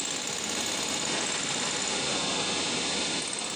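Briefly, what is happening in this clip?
Laser welding machine running with a steady whir, over which come short repeated zaps as the laser tacks galvanized sheet steel.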